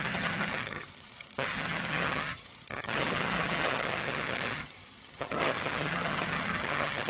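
Goregrind/gorenoise recording: dense, harsh distorted noise in stop-start blasts of a second or two, four of them broken by short gaps.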